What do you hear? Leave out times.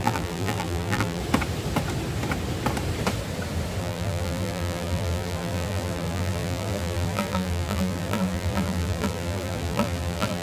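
Rushing mountain stream running over rocks.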